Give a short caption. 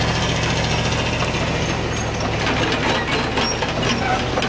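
Diesel engine of a logging truck piled high with logs, working hard on a dirt track.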